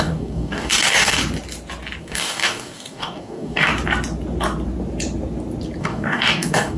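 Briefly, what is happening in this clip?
Crisp air-fried pig's ear (tenga ng baboy) being bitten and chewed: a few bursts of sharp, crackly crunching.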